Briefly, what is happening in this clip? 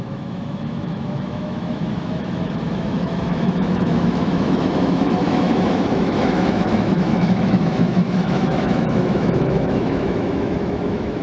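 ÖBB class 1144 electric locomotive hauling double-deck CityShuttle coaches running past along the platform. A tone rises in pitch as it comes in.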